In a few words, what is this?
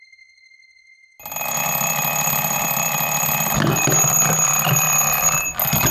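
ringing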